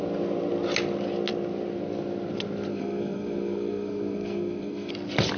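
A steady motor hum that holds one even pitch, with a few sharp knocks: one about half a second in and another near the end.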